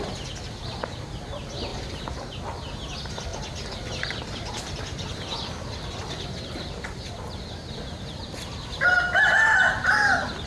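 A rooster crows once, about nine seconds in: one loud call, held and then falling away at the end. Faint chirping of small birds runs underneath.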